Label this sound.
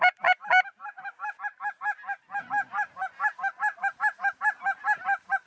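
goose flock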